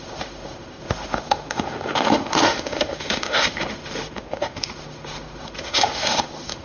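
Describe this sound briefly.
Packaging of a trading-card box being opened by hand.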